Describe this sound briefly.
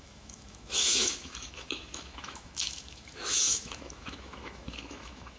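Person eating tomato-sauce instant noodles: several short slurps of the noodles, with chewing in between.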